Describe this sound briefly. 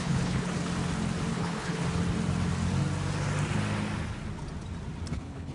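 Land Rover engine running steadily under load while driving through flood water, with water rushing and splashing around the wheels.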